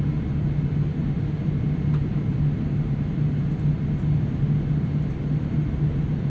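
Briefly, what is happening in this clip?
Cabin sound of a Boeing 787-9 taxiing at low thrust: a steady low engine hum over an even hiss, from its Rolls-Royce Trent 1000 engines.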